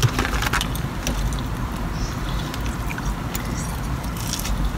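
Scattered light clicks and rustles of plastic takeout containers and food being handled during eating, several close together about a second in. A low steady hum runs underneath.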